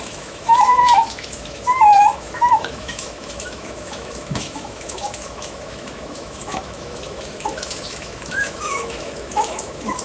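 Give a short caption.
A litter of young puppies whimpering in short, high, bending cries while they feed together from a dish, with soft clicks of eating underneath.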